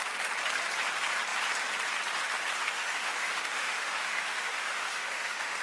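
Large audience applauding, a dense steady patter of many hands clapping that tapers a little near the end.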